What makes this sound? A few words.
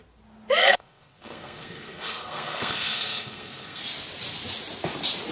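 broom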